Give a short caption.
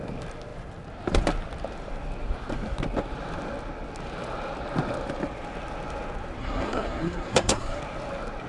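Longboard wheels rolling on a rough asphalt path.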